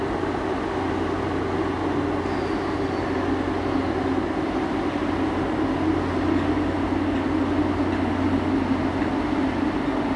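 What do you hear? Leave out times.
Boat engine running steadily: a low, even drone with a constant deep hum underneath.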